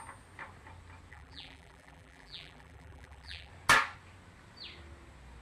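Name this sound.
metal parts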